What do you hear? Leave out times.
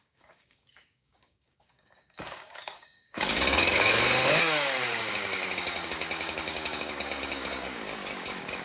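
Husqvarna 372 XP two-stroke chainsaw, freshly rebuilt with a new piston and cylinder, pull-started.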